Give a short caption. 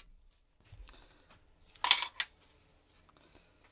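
Metal parts of a lathe collet closer clinking and clicking as they are handled and fitted onto the headstock.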